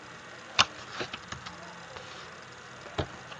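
A few sharp, separate computer mouse clicks over quiet room tone, as items are selected on screen.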